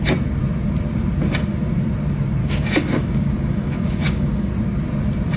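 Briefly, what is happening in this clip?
A knife slicing through cooked chicken on a plate, giving scattered soft clicks and scrapes as the blade meets the plate, over a steady low hum.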